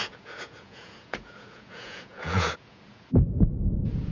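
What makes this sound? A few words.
breathing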